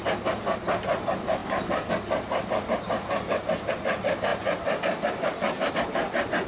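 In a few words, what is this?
steam locomotive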